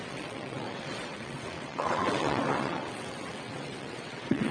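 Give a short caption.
Bowling alley din: bowling balls rolling down the lanes in repeated rumbling swells and pins being struck, with several sharp knocks, over a constant noisy background.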